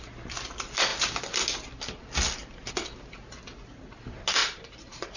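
Hands opening a small cardboard playing-card box wrapped in plastic shrink wrap: irregular short crinkles and taps of plastic film and card stock, the sharpest about half a second in and again near the end.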